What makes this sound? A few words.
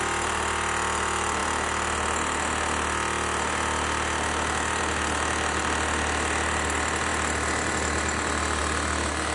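demolition hammer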